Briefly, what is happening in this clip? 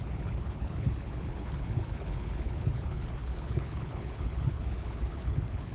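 Heavy rain beating on a car's roof and windshield, heard from inside the car as it drives through floodwater.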